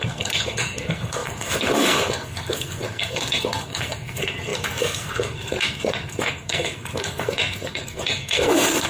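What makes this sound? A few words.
dog drinking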